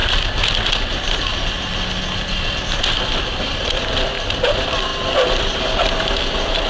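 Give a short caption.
Steady road and engine noise heard inside a moving car.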